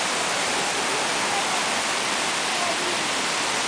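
Steady rushing of a glacial lake outburst flood: a muddy, silt-laden torrent pouring through a boulder channel just below.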